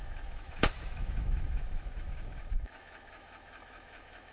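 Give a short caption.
A car engine idling as its tyre rolls slowly over small objects on concrete.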